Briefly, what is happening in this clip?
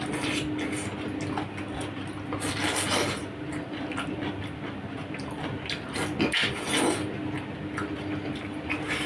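A person eating rice and chicken curry by hand: fingers mixing rice into the gravy on a plate and chewing, with soft wet squishing and small clicks.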